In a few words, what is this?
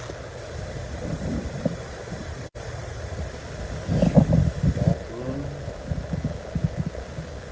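footsteps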